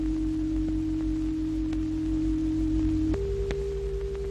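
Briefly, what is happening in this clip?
Electrical hum on a film soundtrack: a low steady hum with a pure tone above it that steps up in pitch several times.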